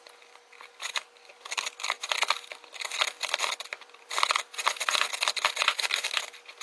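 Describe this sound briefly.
A raw carrot being rubbed hard back and forth across the julienne blades of a plastic mandoline slicer, a fast run of rasping scrapes broken by a few short pauses.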